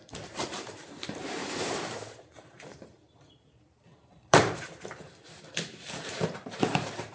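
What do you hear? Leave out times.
A cardboard shipping box being handled and its packing tape slit with a knife: scraping and scuffing on cardboard.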